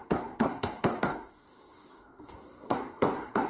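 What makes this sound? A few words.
hammer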